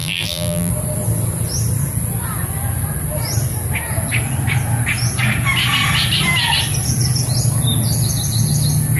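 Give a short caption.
Small birds chirping in repeated quick runs of notes, over a steady high-pitched hiss.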